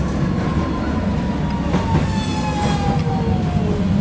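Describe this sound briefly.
Hiroshima tram running, heard from the driver's cab: a steady low rumble with wheel clicks over the rails and a whine that falls slowly in pitch.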